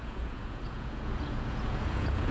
People and vehicular traffic.
Recording Gear: Zoom F4 Field Recorder, LOM MikroUsi Pro.
Thüringen, Deutschland